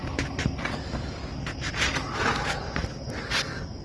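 Shuffling footsteps and light rustling and knocking from a person moving and crouching down, a few short irregular clicks.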